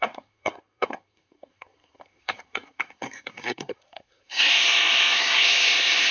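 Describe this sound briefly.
Sharp clicks and taps of plastic toy figurines being handled.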